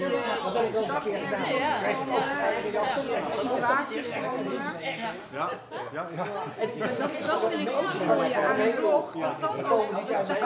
Wagenstraat, Den Haag @ 7 o clock Opuh Koffie
weekly Opuh Koffie / Open Coffee The Hague
The Hague Center, The Netherlands, 4 January 2012, ~12:00